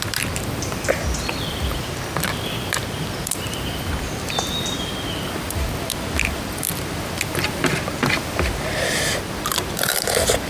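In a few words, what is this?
crab shells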